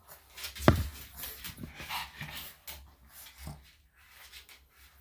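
Senior Shih Tzu whimpering and grunting in short bursts while its muzzle is held for face trimming, with the loudest, sharp, quickly falling cry about half a second in.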